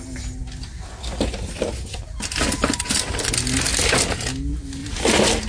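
Scattered rustling and clicks of handling noise. The loudest is a rustle a little past four and a half seconds in.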